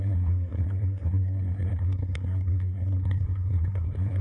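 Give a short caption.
Steady, loud low rumble from a seat-post-mounted GoPro in its housing on a moving bicycle: wind on the microphone and road vibration coming up through the mount.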